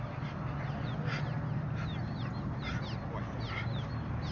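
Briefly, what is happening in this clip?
Animal calls: a few short, sharp calls with many quick descending chirps between them, over a steady low rumble.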